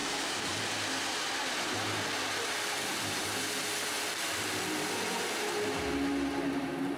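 Pyrotechnic fountains (gerbs) spraying sparks with a loud, steady hissing rush. The hiss thins out about five and a half seconds in.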